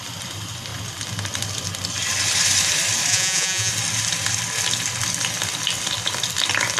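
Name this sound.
frying food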